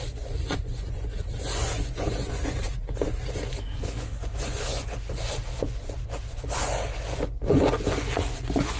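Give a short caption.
Woven canvas-like fabric rustling and rubbing as hands fold, pinch and smooth it flat on a sewing-machine table, in short scattered scrapes and rustles over a steady low hum.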